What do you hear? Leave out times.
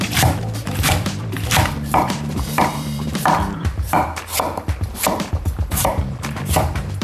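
Chef's knife chopping vegetables (green onion, potato, radish) on an end-grain wooden cutting board.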